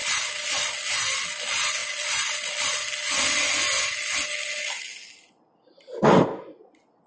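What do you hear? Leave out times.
High-speed dental handpiece running with a bur, giving a steady high hiss as it cuts the labial surface of a typodont premolar to join the depth orientation grooves during crown preparation.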